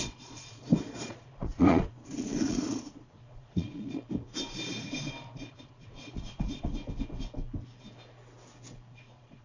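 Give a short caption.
Hands handling a clear skull-shaped container and pressing a strip of neon tape onto it: scattered taps and rubbing with short rasping tape-peel and scrape sounds.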